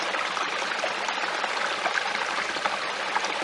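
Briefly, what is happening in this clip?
Small spring-fed creek trickling and splashing over rocks in a shallow cascade, a steady babble of running water.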